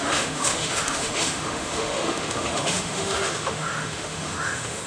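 Onion and cashew paste frying in oil in a pot: a faint, steady sizzle with small crackles and spatters as the paste is being fried down.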